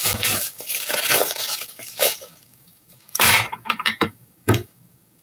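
Padded paper mailer being handled, crinkling and rustling, with a few short, sharper crackles about halfway through.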